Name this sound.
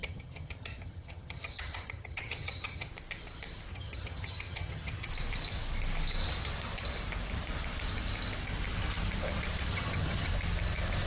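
plastic packet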